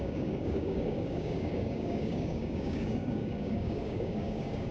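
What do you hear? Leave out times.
A diesel-hauled express passenger train passes at close range.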